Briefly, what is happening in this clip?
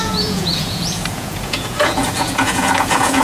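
Scattered small-bird chirps over a low outdoor rumble.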